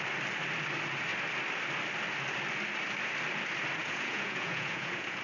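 Steady background hiss with no clear events, strongest in the upper-middle range, over a faint low hum.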